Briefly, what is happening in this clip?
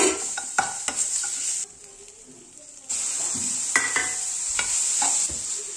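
Chopped onions sizzling as they fry in hot oil in a pan, stirred with a steel spatula that scrapes and knocks against the pan.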